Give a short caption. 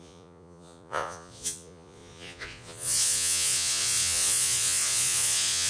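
Diced red onion sizzling steadily in hot olive oil in an enamelled pan.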